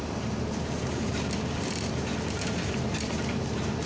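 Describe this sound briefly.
MAZ-203 city bus in motion, heard from inside the passenger cabin: the diesel engine runs with a steady hum over road noise, and the body gives occasional clicks and rattles.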